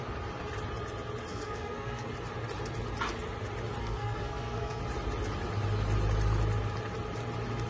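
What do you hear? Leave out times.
A wok of chicken curry simmering over a steady kitchen hum with a low rumble.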